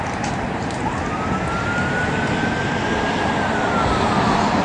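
Steady low outdoor rumble of distant road traffic and wind on the microphone. About half a second in, a faint thin high tone rises, holds and climbs slowly, then falls away near the end.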